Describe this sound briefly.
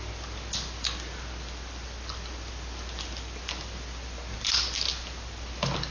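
Boiled blue crab shell being cracked and picked apart by hand: scattered sharp cracks and crunches.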